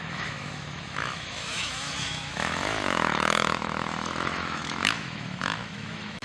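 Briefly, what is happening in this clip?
Motocross dirt bikes racing on a dirt track, their engines revving up and down as the riders work the throttle through corners and jumps.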